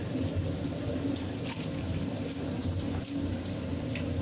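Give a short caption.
Kitchen noise: a steady hiss and hum.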